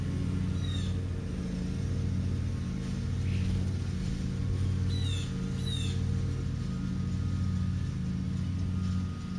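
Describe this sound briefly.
A steady low engine hum that swells and fades in a slow pulse.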